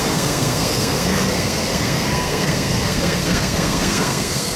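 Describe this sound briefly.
Shallow river water rushing steadily.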